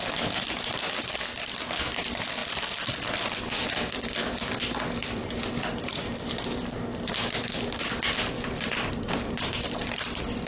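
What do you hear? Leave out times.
Plastic soup-mix pouches crinkling and crackling as a baby grabs and pulls at them.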